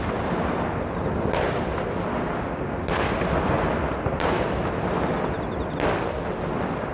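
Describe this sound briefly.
Water-surface star-mine fireworks bursting in half-domes on the lake.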